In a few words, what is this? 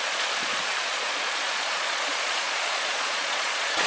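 stream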